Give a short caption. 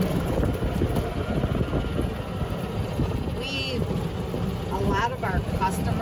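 Steady low rumble of wind buffeting the microphone while riding along, with muffled voices underneath.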